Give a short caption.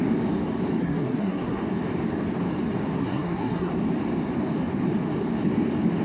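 Metro car (81-724.1) running through a tunnel, heard from inside the carriage: a steady, unbroken rumble of wheels and running gear on the rails.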